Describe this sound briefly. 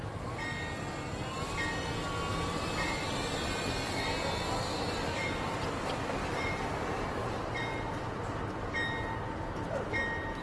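Diesel locomotive (a GE C40-8W, V16 four-stroke) idling with a steady low hum.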